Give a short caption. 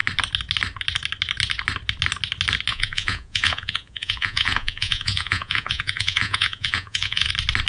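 Continuous typing on a TGR GSK x Mechlovin 910 mechanical keyboard with factory-lubed HMX Jammy linear switches in an O-ring-mounted aluminum plate, under GMK keycaps.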